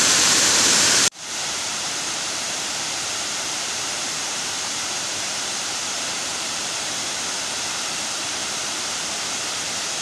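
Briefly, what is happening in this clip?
River water pouring over a concrete weir: a steady rushing of water.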